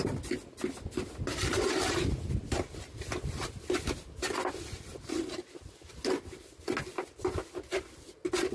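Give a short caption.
Steel trowel scraping and knocking through mortar.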